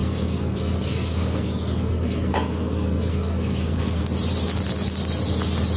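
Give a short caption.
Tap water running into a stainless steel kitchen sink while a child washes dishes.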